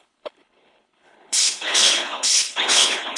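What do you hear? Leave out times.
Handheld paint spray gun hissing in a run of about six short bursts, the last ones longer, as the trigger is pulled and released.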